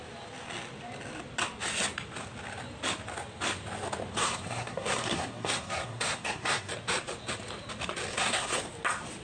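Scissors cutting a sheet of paper: a run of short, quiet snips, about two a second, starting about one and a half seconds in.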